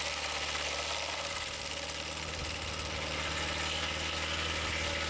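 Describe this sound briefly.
Portable band sawmill's engine running steadily.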